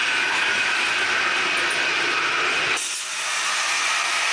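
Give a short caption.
Steady running noise of a moving passenger train heard from inside its carriages.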